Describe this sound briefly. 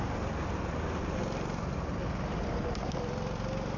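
Go-kart engine running hard, heard from the kart itself, its pitch rising again and again as it accelerates out of the corners, over a heavy rumble of vibration on the kart-mounted microphone.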